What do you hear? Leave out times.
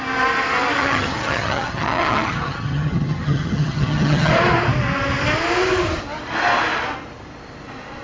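Quadcopter's Avroto 770kv brushless motors and propellers whining on a 4S pack, the pitch rising and falling in repeated throttle surges with quieter stretches between.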